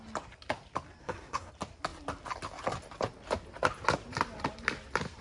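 A horse's hooves clip-clopping on brick paving at a walk, about three to four hoof strikes a second. Near the end a louder steady low rumble takes over.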